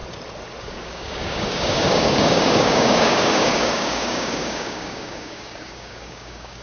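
A single ocean wave breaking and washing up the stony beach, swelling to its loudest about two to three seconds in and fading away near the end. Low wind rumble on the microphone underneath.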